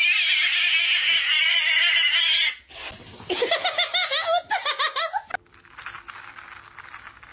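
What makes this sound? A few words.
animal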